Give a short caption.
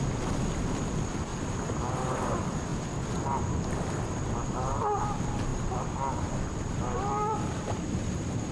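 Waterfowl calling.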